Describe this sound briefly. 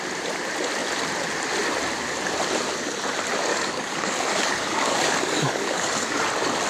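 Floodwater flowing in a strong current, a steady rush of moving water.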